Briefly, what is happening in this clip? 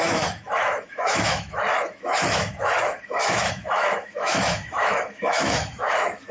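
High-speed paper straw making machine running at a stable speed.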